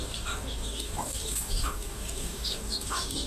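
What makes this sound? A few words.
chicken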